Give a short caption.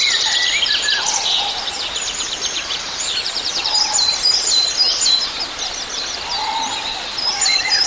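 Birds chirping and trilling in a background soundscape: bursts of high, quick chirps and trills that swell and fade in phrases, with softer lower calls in between.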